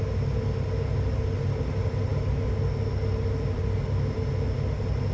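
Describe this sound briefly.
ATR 72-500's twin turboprop engines and propellers heard from inside the cockpit: a steady, even drone with a deep hum and several held tones.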